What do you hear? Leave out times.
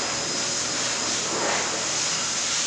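Air blower running steadily with a loud rushing hiss and a faint high whine, the usual sound of a pet dryer blowing in a grooming salon.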